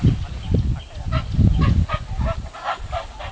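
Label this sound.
animal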